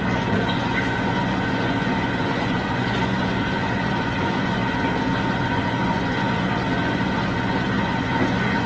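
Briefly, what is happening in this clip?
John Deere 5055D tractor's three-cylinder diesel engine running at a steady speed, with a steady high whine over the engine note.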